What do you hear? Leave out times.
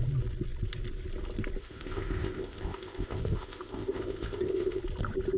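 Water sloshing and gurgling around the camera, in or under the sea during a freedive, with a steady low hum underneath and scattered small clicks.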